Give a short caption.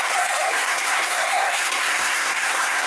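Sustained applause from a room full of people clapping.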